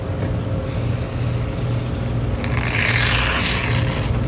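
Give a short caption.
A click.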